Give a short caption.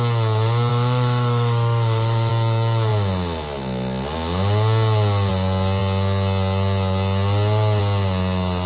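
Homelite Super XL Auto two-stroke chainsaw with an aftermarket reed cage, running rough at low speed.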